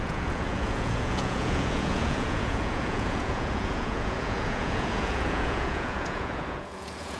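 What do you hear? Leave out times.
City street traffic noise: a steady rumble of passing cars.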